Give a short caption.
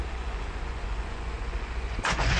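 Diesel tipper truck's engine running with a deep, steady drone.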